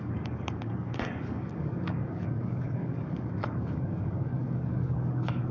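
Scattered light clicks and taps from a chiropractic adjustment, with one sharper knock about a second in, over a steady low hum of background noise.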